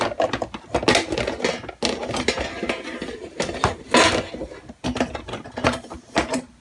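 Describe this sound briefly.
Metal cutlery clinking and clattering against dishes in a kitchen sink as silverware is washed by hand: irregular knocks and clanks.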